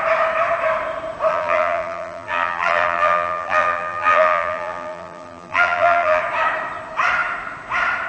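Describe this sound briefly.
West Siberian laikas barking in quick runs of barks with short pauses between, each bark echoing briefly among the trees: hunting dogs baying a moose they have found and are holding.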